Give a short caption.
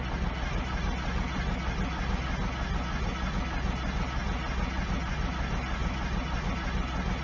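Detroit Diesel 6V92 two-stroke V6 idling steadily shortly after a cold start, the exhaust pouring white smoke.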